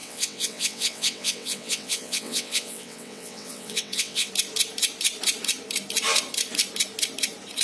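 Small blade scraping the dirty metal leads of an old resistor clean, in quick short strokes at about five a second, with a brief pause about two and a half seconds in.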